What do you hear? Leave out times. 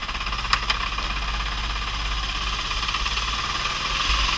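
Rental go-kart's petrol engine running under throttle on a wet track, heard from the kart's onboard camera with heavy wind rumble on the microphone.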